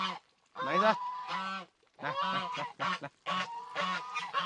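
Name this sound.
goose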